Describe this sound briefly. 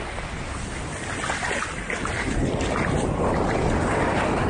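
Sea surf washing up the beach, with wind on the microphone.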